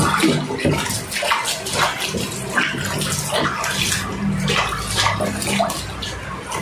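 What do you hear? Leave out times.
Water splashing in a stainless steel sink as a Siamese cat is wet and washed by hand, in irregular splashes.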